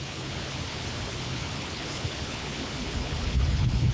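Steady hiss of outdoor background noise with no voices, and a low rumble swelling near the end.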